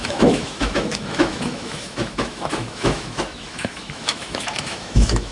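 Scattered small clicks and soft knocks as a Percheron draft horse's muzzle whiskers are trimmed in a wooden stall, with a couple of heavier thumps near the end.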